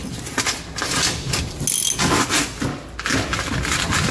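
A socket ratchet clicking in short, uneven runs as it tightens a castle nut on a front spindle, pulling the hub's freshly greased wheel bearings up tight, with one sharp metallic clack about two seconds in.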